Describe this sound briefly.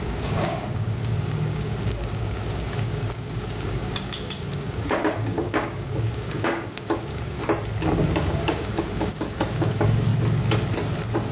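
Sliced onions sizzling in hot oil in a nonstick wok, with a steady frying hiss. A spatula stirs them now and then, scraping and knocking against the pan.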